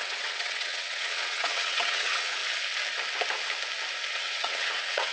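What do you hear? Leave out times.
Onions and freshly added chopped tomatoes sizzling in hot oil in an aluminium pot, stirred with a wooden spoon. A few sharp knocks against the pot stand out.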